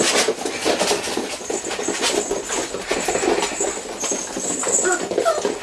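A litter of five-week-old puppies playing on a vinyl floor: a busy patter of small claws clicking and scuffling, with a few short squeaky puppy noises in the middle.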